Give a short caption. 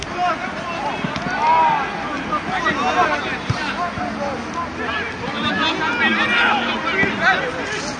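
Voices of players and spectators calling out and talking around a football pitch, with the occasional knock of the ball being kicked.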